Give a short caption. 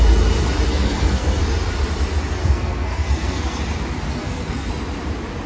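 Hiroshima Electric Railway Green Mover LEX low-floor tram passing close by.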